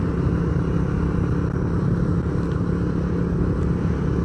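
A motor vehicle's engine running at a steady cruise, an even hum with road noise, heard from the moving vehicle.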